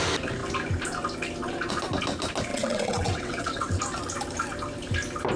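Ninja personal blender's motor running, cutting off suddenly just under half a second in. Then a thick green smoothie glugs and splashes as it is poured from the blender cup into a glass jar, with clicks and a few sharper knocks of the plastic cup against the glass near the end.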